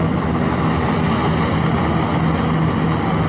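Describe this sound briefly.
Helicopter flying overhead, a steady low rotor drone under a constant hiss.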